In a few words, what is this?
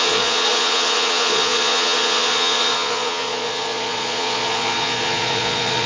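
router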